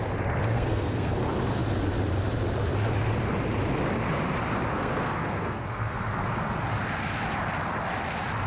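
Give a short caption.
Loud, steady wind rushing over a camera microphone in wingsuit flight.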